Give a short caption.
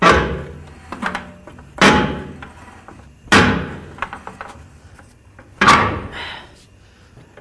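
Heavy blows struck against a Ford F-350 dually's rear wheel to knock it loose from the hub.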